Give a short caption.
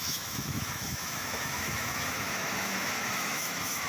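Diesel engines of a wheel loader and a hydraulic excavator working, a steady heavy-machinery noise, with engine pitch rising and falling as they rev under load.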